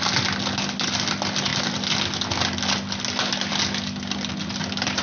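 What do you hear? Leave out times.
Thin plastic sheet crinkling and rustling in irregular small clicks as hands peel a pressed potato papad off it and lay it down, over a faint steady hum.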